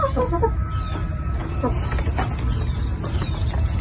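Domestic hens making soft, wavering clucks, mostly in the first second and once more about two seconds in, over a steady low rumble.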